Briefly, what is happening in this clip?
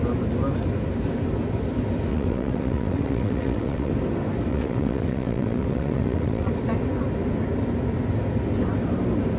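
Steady low engine hum heard from inside a London double-decker bus, with passengers talking quietly in the background.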